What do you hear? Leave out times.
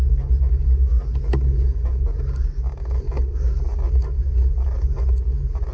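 Steady low rumble of wind and road vibration on the microphone of a road bike riding uphill.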